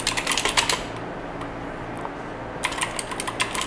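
Typing on a computer keyboard: a quick run of key clicks, a pause of about two seconds, then another burst of typing near the end.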